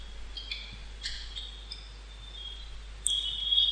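A few faint computer keyboard keystrokes in the first second and a half as a number is typed, then low room hiss.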